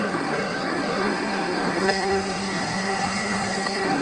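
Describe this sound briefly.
Brushless electric motor and propeller of a foam RC ultralight model whining steadily in flight, heard from its onboard camera.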